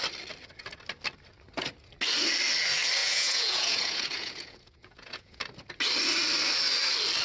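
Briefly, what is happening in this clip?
Angle grinder with a metal cut-off disc, cutting through the thick plastic ear cup of an SPH-4 helmet shell.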